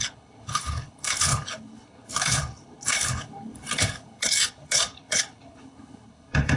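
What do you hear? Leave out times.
Small knife cutting through spring onions onto a ceramic plate.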